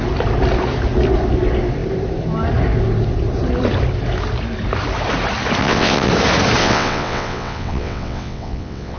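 Swimming-pool water churning and lapping around swimmers over a steady low hum. About six seconds in, a loud splash lasting about a second comes as a swimmer flips over backward into the water.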